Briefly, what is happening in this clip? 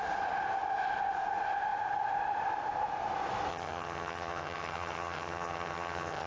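Docklands Light Railway train running through a tunnel: steady wheel-on-rail rumble with an electric traction motor whine that glides up in pitch as it gathers speed.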